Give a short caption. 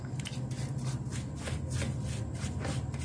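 A brush scrubbing the oil-caked casing of a Suzuki RC100 motorcycle engine with a detergent-and-petrol wash, in quick, irregular scratchy strokes over a steady low hum.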